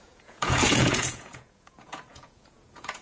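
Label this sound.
motorcycle engine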